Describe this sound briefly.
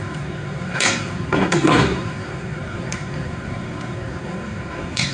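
LEGO bricks handled and pressed together.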